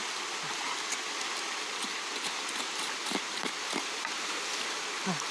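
Steady buzzing of forest insects, with a few sharp clicks a little past the middle.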